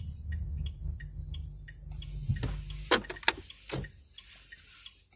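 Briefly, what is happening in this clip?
Inside a Smart ForTwo 453's cabin: a low running rumble with regular ticking.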